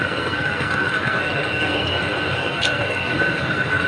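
Jackfruit in coconut milk simmering in a stainless steel pot, a steady bubbling hiss, with a steady high whine underneath and one short tick about three seconds in.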